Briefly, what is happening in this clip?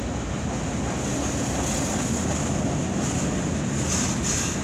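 Freight train cars, tank cars and centerbeam flatcars, rolling past.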